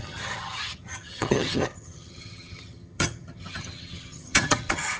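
Stainless steel mixing bowl being handled and moved on a counter, giving a few sharp metallic knocks and clinks, with a cluster of them near the end.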